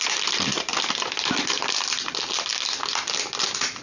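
Clear plastic packaging bag crinkling as hands pull it open and take a small circuit board out of it. The crackling is dense and irregular.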